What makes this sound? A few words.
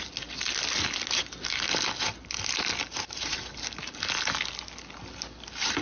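slime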